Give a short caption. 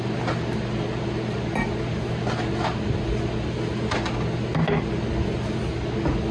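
Scattered knocks and clatters as an old double-bit axe, steel head on a wooden handle, is handled on a wooden workbench and laid across a metal vise.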